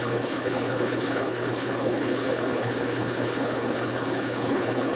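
A steady low hum with a faint hiss that does not change.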